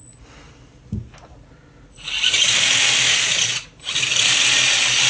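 The 17-turn electric motor and geared drivetrain of a Redcat Everest Gen7 Sport RC crawler spinning the wheels in the air, in two fast bursts of about a second and a half each with a short break between them, starting about halfway in. The 17-turn motor is far too fast for a crawler in the owner's view.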